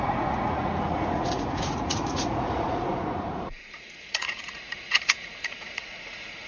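A steady background hum that cuts off abruptly about three and a half seconds in, then a few light metallic clicks and clinks as a magnetic welding square is set against a steel angle bar on a wooden table.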